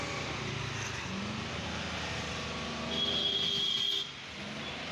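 Street traffic with motor vehicle engines running and changing pitch as they pass. Near the middle a loud, high-pitched steady tone sounds for about a second.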